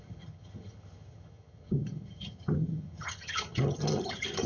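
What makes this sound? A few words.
water splashing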